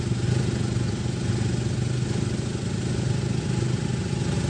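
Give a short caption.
Auto rickshaw engine running steadily under way, heard from on board, with road and traffic noise.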